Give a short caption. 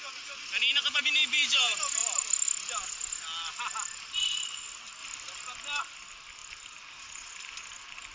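Steady road and traffic noise heard from a moving bicycle on a highway, with motor vehicles going by.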